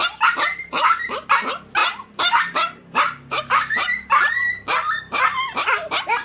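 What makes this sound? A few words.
dog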